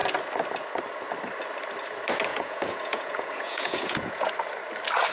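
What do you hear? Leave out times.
Plastic fishing kayak being paddled: scattered knocks and clicks of the paddle and gear against the hull.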